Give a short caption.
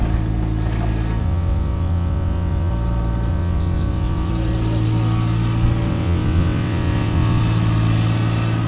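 Mini excavator's diesel engine running steadily while digging.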